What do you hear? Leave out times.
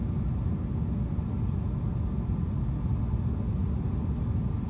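Steady, even cabin rumble inside an Embraer E175 airliner on final approach with the landing gear down: airflow and its GE CF34 turbofan engines, heavy in the low range with a faint steady hum above.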